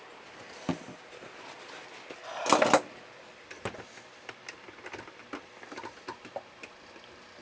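Handling noises from hands working on a boat refrigerator's compressor unit: scattered light clicks and knocks, with one louder clattering rustle just before two and a half seconds in.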